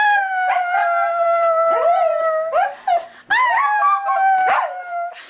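Shetland sheepdog howling on cue: two long drawn-out howls that slide slightly down in pitch, with a few short yips between them about three seconds in.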